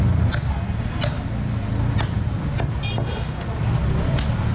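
Butcher's knife chopping goat meat: about six sharp chops at uneven spacing, roughly one a second, over a steady low background rumble.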